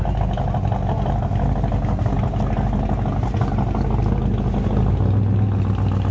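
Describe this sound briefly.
An engine idling steadily with a low hum.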